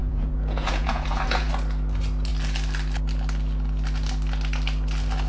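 A foil Panini Donruss Optic trading-card pack being torn open and crinkled. The crackling runs in short bursts and is loudest about one and a half seconds in.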